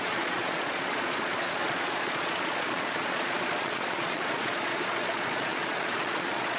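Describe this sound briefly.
Small mountain stream cascading over mossy boulders into a shallow pool: a steady, even rush and splashing of water that does not change.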